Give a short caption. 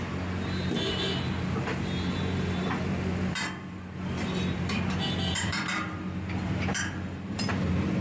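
Metal cooking utensils clinking and knocking several times.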